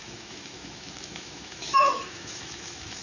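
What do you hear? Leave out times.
Pakoras sizzling as they fry in oil in a metal kadai, turned with a metal spatula that scrapes and clicks against the pan.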